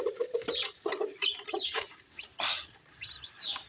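Birds chirping in short, repeated calls, mixed with a few light knocks and rustles.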